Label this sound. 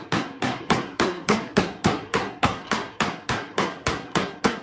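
hammer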